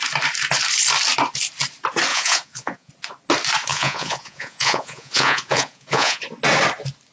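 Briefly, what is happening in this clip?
A cardboard trading-card box is cut open and foil card packs are handled and torn open, giving irregular crinkling, rustling and tearing with short pauses.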